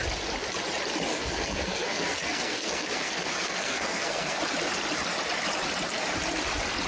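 Steady wash of water running in a small stream, cutting out for a moment near the end.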